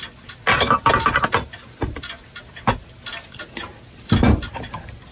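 Needle-nose pliers working a thin metal tab on a clock's metal frame: scattered small metallic clicks, with a dense run of clicks and scrapes about half a second in. A dull thump near the end is the loudest sound.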